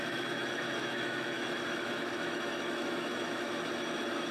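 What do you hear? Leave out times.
Boye & Emmes 16-inch engine lathe running under a light cut on a wheel spacer: a steady motor and gear hum with the even hiss of the tool cutting.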